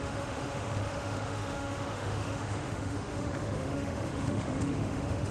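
Meyers forage wagon unloading chopped triticale onto a silage bagger: the machinery runs steadily under a continuous rushing hiss of chopped forage pouring off the wagon's conveyor, with a faint steady whine that stops about three-quarters of the way through.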